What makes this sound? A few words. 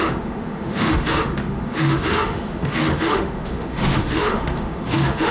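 knife cutting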